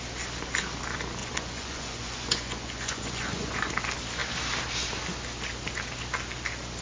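Cat eating dried bonito flakes (katsuobushi) from a bowl: quick, irregular wet chewing and crunching clicks that thin out about six and a half seconds in.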